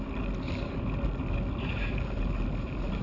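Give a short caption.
Steady ride noise of a bicycle rolling along a wet tarmac path: tyre noise and a low rumble of wind on the microphone.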